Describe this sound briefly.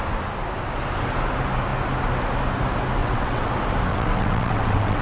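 A train approaching.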